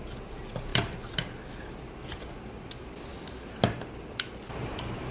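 Scattered clicks and light knocks of computer parts being handled inside a small ITX PC case, around the cables and the graphics card. There are about seven sharp clicks, the loudest about a second in and twice near four seconds in.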